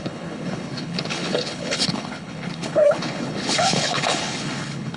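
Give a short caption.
Footsteps crunching and scuffing on a gravel floor in a few short bursts, with scattered light clicks and knocks between them.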